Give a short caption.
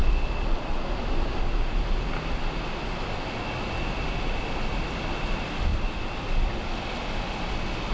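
Wind buffeting the microphone: a steady, uneven low rumble, with a thin high tone running faintly through it.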